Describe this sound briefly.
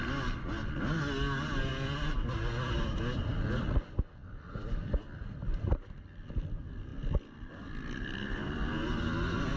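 Yamaha motocross bike's engine racing on a dirt track, revving up and climbing in pitch again and again through the gears.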